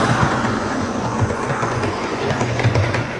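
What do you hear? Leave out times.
00 gauge model train running along the track: a steady whirr of motor and wheels on the rails.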